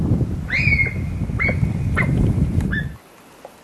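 Sika deer whistling: one longer whistle that sweeps up and holds, then three shorter ones, over a low rumble that cuts off about three seconds in.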